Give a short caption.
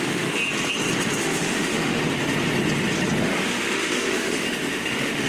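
A procession of vintage motorcycles, mopeds and scooters riding slowly past one after another, many small engines running together in a steady, continuous mix.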